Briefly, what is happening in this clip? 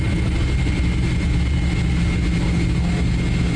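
Cabin noise inside a Boeing 777-300ER taxiing after landing: a steady low rumble from its GE90 engines at idle and the rolling airframe.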